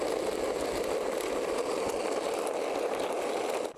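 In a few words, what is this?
skateboard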